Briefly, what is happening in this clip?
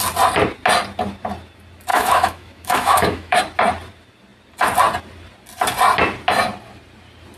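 Kitchen knife slicing shallots, garlic and red chilies on a wooden cutting board: quick runs of sharp knocks of the blade on the board, broken by short pauses.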